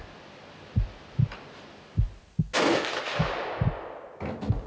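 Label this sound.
rifle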